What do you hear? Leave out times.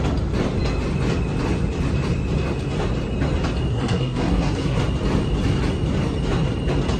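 New York City subway train of R160 cars moving along curved elevated track: a steady rumble with repeated clicking of the wheels, and a long high steady squeal from the wheels that drops out and returns several times.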